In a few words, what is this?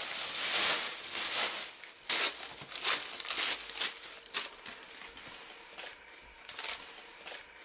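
rustling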